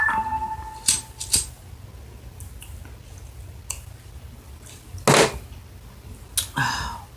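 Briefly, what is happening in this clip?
Disposable lighter being flicked to light a joint: a few sharp clicks.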